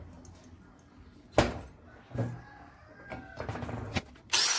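Metal knocks and clunks as a steel plate is set and clamped in a bench vise, the sharpest about a second in. About four seconds in, an angle grinder runs briefly for about half a second, its pitch sweeping.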